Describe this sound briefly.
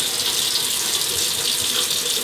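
A tap running into a bathroom sink while water is splashed onto a face, with a couple of sharper splashes.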